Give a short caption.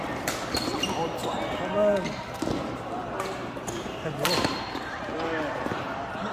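Badminton rackets striking a shuttlecock in a doubles rally.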